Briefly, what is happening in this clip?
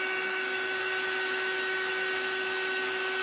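Electric air pump of a Mattress Genie (Power Bed) inflatable bed wedge running steadily as it inflates the wedge under a mattress. It is a loud, even motor drone with a constant whine.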